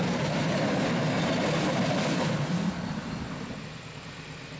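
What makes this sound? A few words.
freight train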